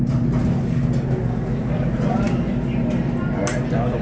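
Dover hydraulic elevator car arriving at a floor and its doors sliding open, over a steady low hum and the murmur of a busy shopping mall.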